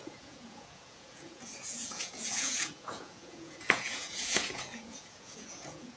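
A sheet of paper being handled and swapped, rustling for about a second, then a sharp tap about three and a half seconds in and a softer rustle just after.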